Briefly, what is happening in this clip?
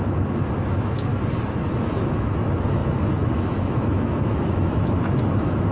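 Steady road and engine noise inside a car's cabin while driving, an even low rumble with a few faint clicks.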